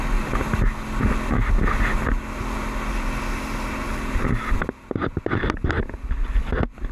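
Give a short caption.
Speed boat running fast over choppy water: a steady engine drone under wind buffeting the microphone.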